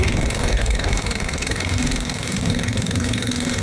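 Boat engine running steadily, a low even drone beneath a brief spoken word at the start.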